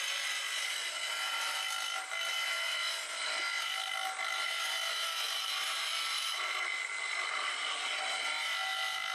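Wood lathe running while a turning tool cuts a spinning wooden handle blank: a steady mechanical whine with the hiss of shavings coming off.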